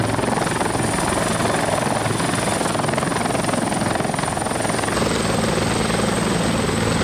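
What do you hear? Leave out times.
Rescue helicopter running steadily, its rotor blades beating under a thin high turbine whine. The sound shifts abruptly a few times.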